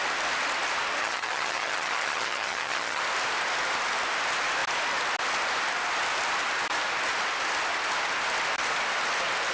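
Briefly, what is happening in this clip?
Large concert-hall audience applauding steadily in a sustained ovation, with an unbroken wash of clapping.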